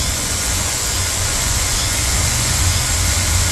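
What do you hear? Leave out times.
632 cubic-inch big-block Chevrolet V8 running steadily on an engine dyno, dropping back from about 1,550 rpm to an idle near 1,000 rpm after a rev.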